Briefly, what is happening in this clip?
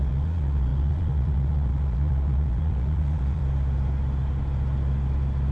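1992 Volvo 240's 2.3-litre B230FK turbocharged four-cylinder engine running at a steady cruise with road noise, heard from inside the cabin.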